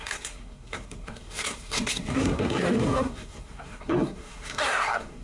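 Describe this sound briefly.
Aluminium foil HVAC tape being peeled from its backing and rubbed down by hand over the seams of a balsa-sheeted foam model stabilizer.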